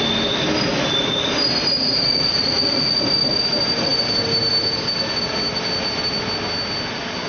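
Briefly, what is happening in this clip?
Electric commuter train pulling into a station platform, its wheels running on the rails with a continuous rumble.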